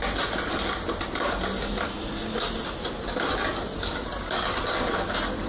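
Cardstock box being closed and handled by hand: soft, irregular taps and rustles as its paper flaps are folded shut.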